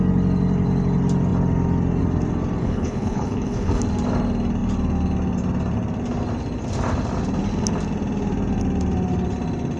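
Running sound of a 2019 Isuzu Erga city bus heard from inside the cabin: its four-cylinder diesel engine running steadily under way, with road noise and a few faint clicks and rattles.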